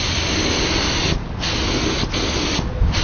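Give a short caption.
Gravity-feed air spray gun spraying black acrylic enamel onto steel wheels. The air hiss switches on and off with each trigger pull: a string of short bursts.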